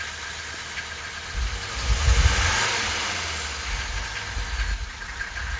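1984 Mercedes-Benz 300D's five-cylinder turbodiesel idling, heard from inside the cabin, a steady low rumble. About two seconds in it swells briefly with a rising hiss, then settles back to idle.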